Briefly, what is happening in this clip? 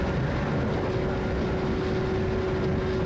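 JR 117 series electric train running at a steady speed, heard from on board: a steady whine from its MT54 traction motors and gearing over the continuous rumble of the wheels on the rails.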